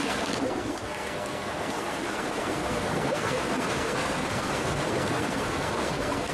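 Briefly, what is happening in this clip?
Water gushing from a large pipe and splashing into a tank, a steady rush.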